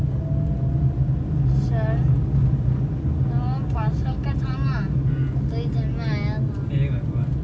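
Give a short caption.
Steady engine and road noise inside a moving car's cabin, with voices in the car now and then.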